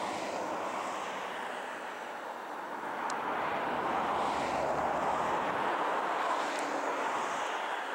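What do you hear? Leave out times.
Twin propeller engines of a Canadair amphibious water bomber at takeoff power as it rolls, lifts off and climbs past.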